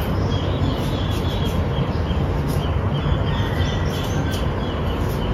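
Steady background noise with a low rumble, with faint small-bird chirps recurring throughout.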